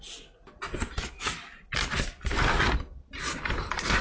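Cardboard record sleeve handled and a vinyl record slid out of it: a run of irregular paper-and-cardboard scrapes and rustles, louder around the middle and near the end.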